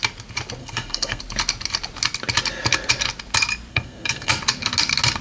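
Screwdriver prying and scraping at the black cap on a Burg Wächter Alpha Titan 900 padlock, giving a busy run of small irregular clicks and ticks.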